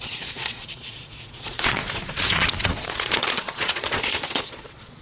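Paper pages of a model kit's instruction booklet being handled and turned: a crisp rustling and crackling of paper. It is loudest from about one and a half seconds in to near the end.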